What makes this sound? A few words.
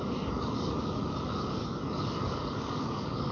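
propane torch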